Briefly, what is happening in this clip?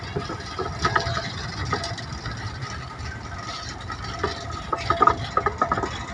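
A small 762 mm narrow-gauge sugar-railway diesel locomotive moving slowly along the track, its engine a low steady rumble, with bursts of metallic clicking and rattling.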